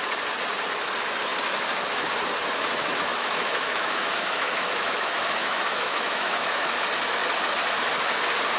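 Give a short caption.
Iseki ER470 rice combine harvester running with its cutting and threshing machinery working.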